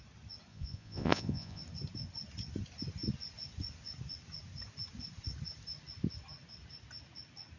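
A cricket chirping steadily, about four short high chirps a second. Under it, low rustling and knocks as a dog noses through weeds, the loudest knock just over half a second in.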